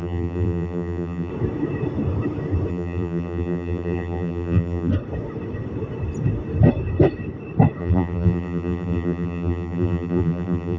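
Running noise inside an ICF passenger coach on the move: a steady low rumble of wheels on track, with a few sharp knocks close together about six and a half to seven and a half seconds in.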